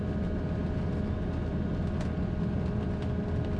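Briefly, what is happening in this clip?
Cabin of a large passenger vehicle moving slowly through floodwater: a steady drivetrain hum with several steady whining tones over a noisy wash.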